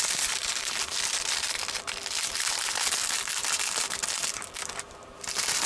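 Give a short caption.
Clear plastic wrap around a bundle of diamond-painting drill bags crinkling and crackling as hands handle it and pick it open.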